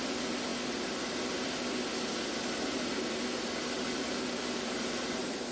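2013 VW Tiguan's turbocharged four-cylinder engine idling steadily while misfiring, with misfires logged on cylinders 4 and 2 and one cylinder disabled by the engine computer. It is switched off at the very end, and the sound falls away.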